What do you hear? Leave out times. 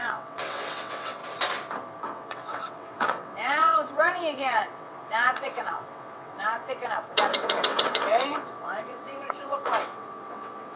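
A wire whisk beating and scraping inside an aluminium saucepan, mixing warm milk into a thick tomato roux base: rapid fine scraping, with a few louder knocks of metal on the pan.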